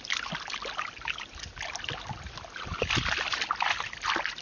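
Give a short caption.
Hands splashing and sloshing in shallow muddy water.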